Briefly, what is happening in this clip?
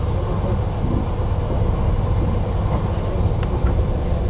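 Passenger train running at speed, heard from inside the carriage: a steady low rumble of the wheels on the track, with a few faint clicks.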